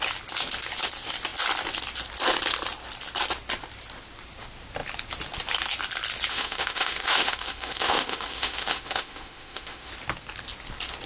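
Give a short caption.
Foil wrappers of Topps baseball card packs crinkling and being torn open by hand, in irregular bursts.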